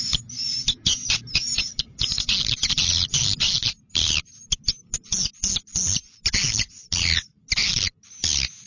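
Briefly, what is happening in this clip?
Swiftlet call recording of the kind played through an amplifier and tweeters to lure swiftlets into a nesting house: fast, high-pitched twittering chirps in dense runs broken by brief pauses.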